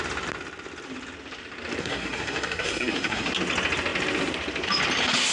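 Tractor diesel engine running a rear-mounted loader, easing off for about a second and then working harder again as the bucket is raised. Near the end comes a loud rattling rush as the load of gravel tips into the metal trolley.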